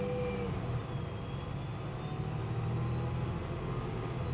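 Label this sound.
bus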